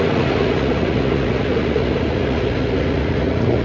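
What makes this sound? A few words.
boat engine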